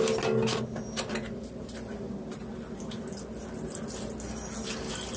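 Rusty iron cleaver set down in a plastic tub with two sharp clanks, about half a second apart. A thin stream of liquid is then poured over it, splashing faintly into the tub.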